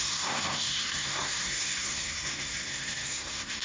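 LEGO Mindstorms motors and gears on a two-wheeled self-balancing robot whirring steadily as it drives and corrects its balance, a high, hissy, rasping whir.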